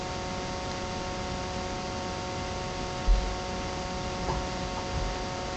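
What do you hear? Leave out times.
Steady electrical hum and hiss with several fixed whining tones.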